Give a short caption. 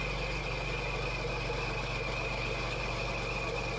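Waukesha engine of an old International fire truck idling steadily, with a constant high-pitched whine over the engine note.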